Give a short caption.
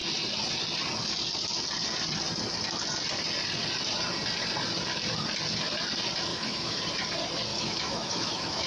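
Pieces of cooked beef sizzling as they fry in hot butter and olive oil with spices in a nonstick pan.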